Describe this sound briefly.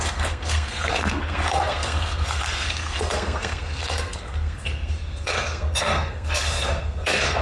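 Soapy dishwater sloshing and splashing in a stainless steel sink as rubber-gloved hands scrub dishes with a sponge, with a run of short scrubbing and splashing strokes.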